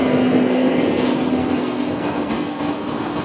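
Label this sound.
air horn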